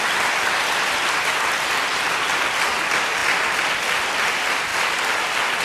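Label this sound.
applause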